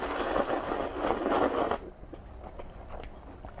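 A person slurping garlic-steamed glass noodles (vermicelli) off a scallop shell in one long slurp that stops about two seconds in, followed by soft wet mouth clicks as she chews.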